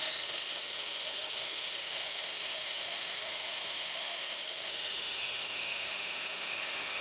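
Electric chop saw running with its blade spinning, brought down several times to make partial cuts into a small wooden piece. Near the end the motor is switched off and its whine falls away as the blade spins down.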